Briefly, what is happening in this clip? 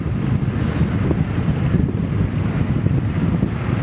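Steady road noise of a car driving along.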